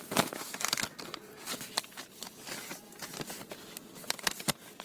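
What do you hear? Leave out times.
Handling noise.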